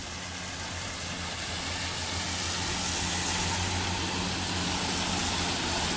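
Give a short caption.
Tractor engine driving a triple mower combination (front and side disc mowers) while mowing grass, a steady low hum that grows steadily louder as it approaches.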